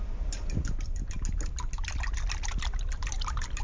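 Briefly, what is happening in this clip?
Melted butter being poured into a ceramic bowl of egg and milk mixture.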